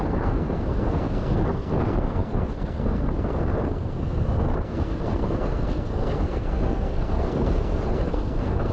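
A Bajaj Pulsar 220F motorcycle riding along a rough dirt road, its single-cylinder engine running under heavy wind noise on the microphone.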